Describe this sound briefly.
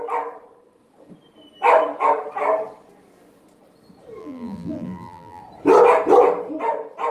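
Dogs barking in shelter kennels.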